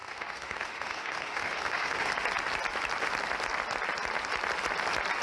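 Audience applauding: many hands clapping at once, building over the first couple of seconds and then holding steady.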